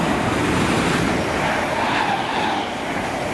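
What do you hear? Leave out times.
Electric passenger train running on the rails: a dense rumble of wheels on track, with a whine above it that wavers up and down.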